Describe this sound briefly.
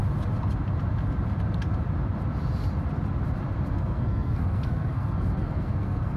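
Steady cabin noise inside an Airbus A350-900 on its descent: a low rumble of airflow and the Rolls-Royce Trent XWB engines, with a few faint clicks.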